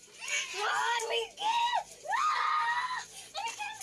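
Young children screaming in play: three loud, high-pitched shrieks in a row, the last and loudest about two seconds in, with a shouted "ayo" among them.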